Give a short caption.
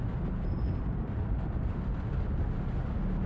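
Motorcycle riding in traffic heard through an action camera's mic: a steady, loud rumble of wind and engine noise.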